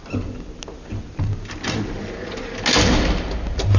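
Doors of an old Graham Brothers passenger elevator being worked: a few light clicks and knocks, then a loud clatter about three seconds in and a low thud at the end.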